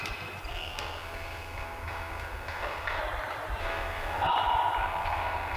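Court shoes squeaking on a badminton court mat, with sharp racket-on-shuttlecock hits during a rally.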